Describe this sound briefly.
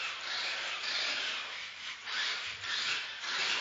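Toy RC car's small electric drive motor and plastic gearbox running with a rasping whir that swells and eases over and over as the Arduino-controlled car drives itself.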